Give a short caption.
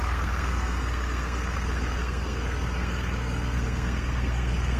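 Heavy engine idling steadily, a low even hum with no change in speed.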